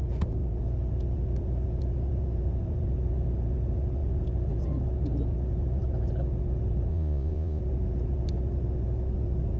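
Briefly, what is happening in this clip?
Concrete mixer truck's diesel engine running steadily, a low, even rumble with a constant hum over it.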